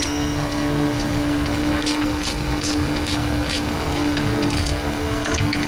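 Scattered light clicks of hand tools as the saddlebag bracket bolts go back in, one to three a second with a quick cluster near the end, over a steady hum.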